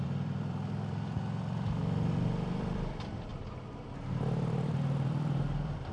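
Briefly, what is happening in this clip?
Harley-Davidson touring motorcycle's V-twin engine running on the move, heard from the rider's seat, swelling under throttle a few times and easing off between, over steady wind and road noise.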